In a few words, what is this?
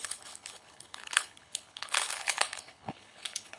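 candy wrapper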